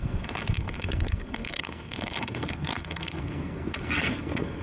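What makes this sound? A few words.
spice pouring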